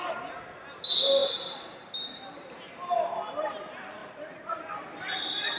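Voices echoing in a large sports arena, with three steady, high-pitched referee whistle blasts. The first comes about half a second in and is the loudest; the last starts near the end.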